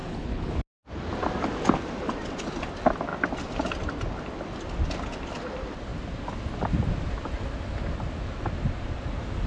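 Wind buffeting the microphone over the wash of sea surf on a rocky shore, with scattered light knocks. The sound cuts out completely for a moment about a second in.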